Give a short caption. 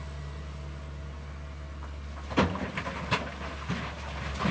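Rock blocks dropped by a Komatsu PC188MR excavator into the steel tipper body of a Volvo FMX dump truck.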